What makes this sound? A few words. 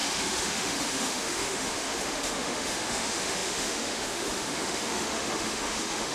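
electric train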